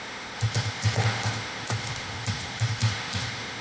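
Computer keyboard typing: a quick, irregular run of about a dozen light keystrokes as a short terminal command is typed and entered.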